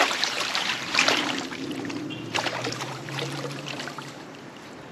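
Water splashing as a big carp thrashes against a landing net in the shallows, with splashes at the start, about a second in, and about two and a half seconds in, then settling to quieter water sounds.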